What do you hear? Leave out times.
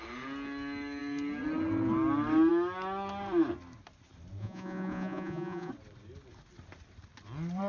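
A yard of young cattle mooing, many calls overlapping almost without a break, each call rising and falling in pitch.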